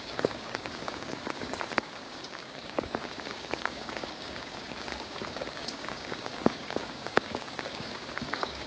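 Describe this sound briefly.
Heavy rain falling steadily, with frequent irregular sharp taps of drops landing close by.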